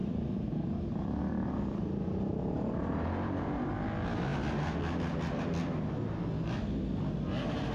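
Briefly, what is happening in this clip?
Several motorcycle engines idling and revving, with the engine note rising and falling again and again as bikes ride off one after another.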